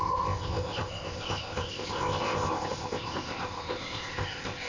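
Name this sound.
chicken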